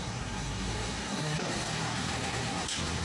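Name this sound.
ladle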